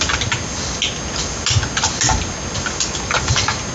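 Computer keyboard being typed on: faint, irregular key clicks.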